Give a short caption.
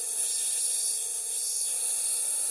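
A steady forge noise gives way to hammer blows on a glowing steel billet on the anvil: two quick runs of about five ringing strikes each, forge-welding fluxed surface cracks to smash them flush.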